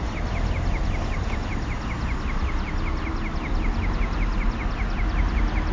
Pza. Legazpi, traffic
traffic lights, cars passing